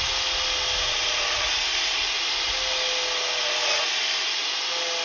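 Angle grinder with a carving disc cutting into a block of walnut. It gives a steady motor whine over a hiss of wood being shaved away. The pitch sags slightly as the disc bites and recovers a couple of times.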